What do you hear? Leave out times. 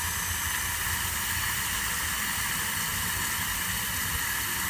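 Water spraying from a hose nozzle onto soil and plant stems.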